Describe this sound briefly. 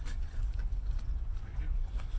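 Steady low rumble of a vehicle heard from inside its cab.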